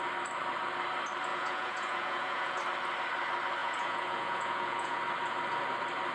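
Vertical milling machine running steadily, its end mill cutting the fluted body of a Remington 700 rifle bolt held between a chuck and a tailstock centre, with a few faint high ticks over the steady machining noise.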